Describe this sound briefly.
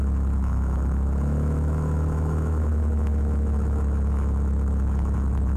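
Can-Am Renegade ATV engine running hard at a steady pitch while under way across sand.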